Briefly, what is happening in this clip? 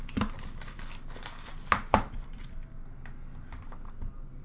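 Hands opening a cardboard box of Upper Deck Splendor hockey cards: handling noise and light taps.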